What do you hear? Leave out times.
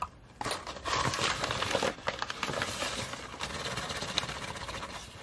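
Plastic flour bag crinkling and rustling as a hand and plastic measuring scoop dig into the flour.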